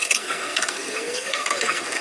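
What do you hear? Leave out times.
Small clicks and light metal knocks from a screwdriver taking out the screws of a metal engine-computer (ECM) case and handling its cover.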